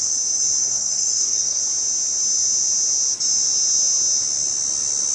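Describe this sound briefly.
Cicada singing.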